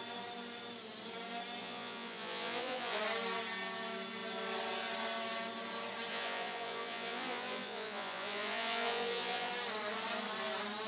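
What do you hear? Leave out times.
Micro quadcopter's four Turnigy 1811 2900kv brushless motors with 5030 propellers buzzing in flight, the pitch rising and falling as the throttle changes, over a steady high whine.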